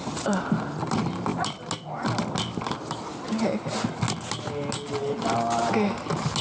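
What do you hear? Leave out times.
Young people's voices talking indistinctly in short bursts, mixed with many sharp clicks and knocks scattered throughout.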